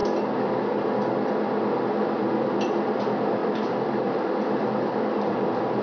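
Breaded green tomato slices frying in hot oil in a pan: a steady sizzle with scattered pops and crackles, over a faint low hum.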